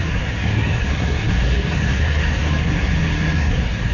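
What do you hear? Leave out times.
Fire engine's diesel engine running steadily, heard from inside the cab as the truck drives, with indistinct voices over the engine noise.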